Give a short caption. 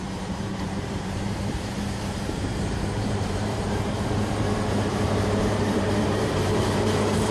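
SNCF BB 15000 electric locomotive and its coaches passing close by, with a steady hum that grows louder as the locomotive draws alongside. Faint wheel clicks over the rail joints follow as the coaches roll past.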